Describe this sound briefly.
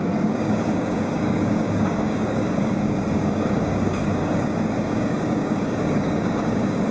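Farm tractor's diesel engine running steadily, driving the hydraulics of a KESLA 203 T loader crane on a forestry trailer.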